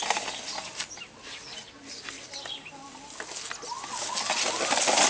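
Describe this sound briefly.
Young children's voices, wordless calls and babbling, over outdoor background noise with scattered short clicks.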